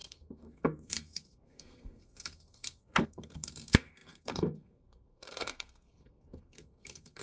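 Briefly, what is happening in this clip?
Tape-and-plastic mould being broken and peeled off a cured epoxy-resin axe handle.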